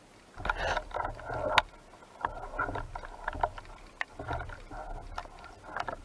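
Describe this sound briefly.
Underwater handling noise picked up by a speargun-mounted camera: irregular clicks, knocks and scrapes of spearfishing gear, with low rumbling of water movement.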